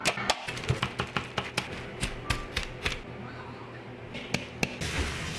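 Rapid, irregular clicks and taps of a metal can and a fork against parchment paper on a wooden counter as canned shredded chicken is knocked out and broken up, ending in a longer scraping rustle.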